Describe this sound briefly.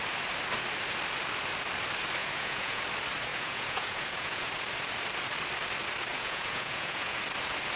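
Stick-welding (SMAW) arc crackling and sizzling steadily as the electrode burns along a weld on a steel vessel.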